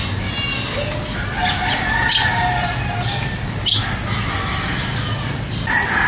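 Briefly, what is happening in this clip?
Roosters crowing several times, over a steady low hum.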